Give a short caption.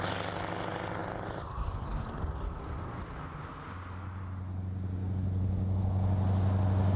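Scania heavy trucks' diesel engines pulling away, the engine pitch climbing and dropping back with each gear change. Later a truck approaches at a steady engine speed, growing louder.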